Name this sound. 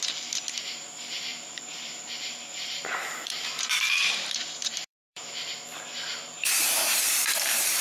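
spray can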